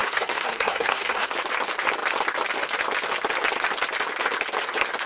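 A crowd applauding, with dense, steady clapping.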